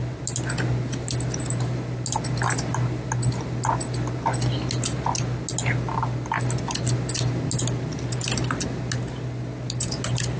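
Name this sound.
computer mouse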